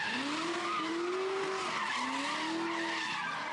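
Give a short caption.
Cars spinning donuts.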